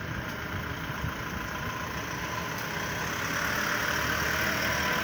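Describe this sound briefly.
A delivery truck drives past close by.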